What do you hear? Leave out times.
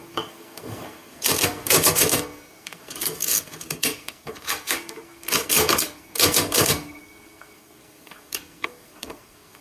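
Facit C1-13 hand-cranked mechanical calculator being worked through a division: the crank is turned in runs of quick mechanical clacks, repeatedly subtracting the divisor.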